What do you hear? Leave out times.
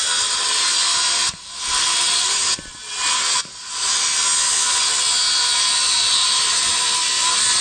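Circular saw running and cutting through the top of a wooden stud standing in place.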